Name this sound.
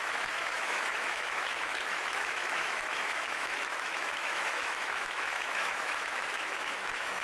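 applause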